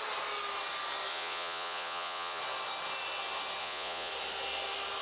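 Jemar JRT-1200 plunge track saw running at full speed with a steady high whine, its 6-inch blade cutting across a laminated rubberwood panel as the saw is pushed along its aluminium guide rail.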